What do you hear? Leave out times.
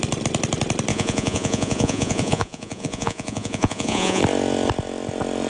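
Small gasoline engine of a 2800 psi gas-powered pressure washer running with a rapid, uneven putter.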